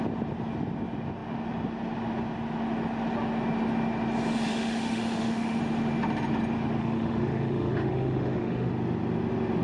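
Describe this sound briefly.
Heavy rotator wrecker's diesel engine running steadily, powering the boom hydraulics while it lowers a suspended forklift.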